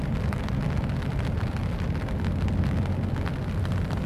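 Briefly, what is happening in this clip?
Rain and wind buffeting the microphone: a steady low rumble sprinkled with small raindrop ticks.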